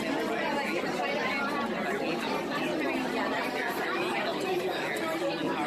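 A man talking over constant crowd chatter, with many voices overlapping.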